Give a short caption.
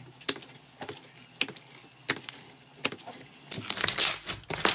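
Slime squeezed and pressed by hand: wet squishing with quick runs of sharp pops and crackles.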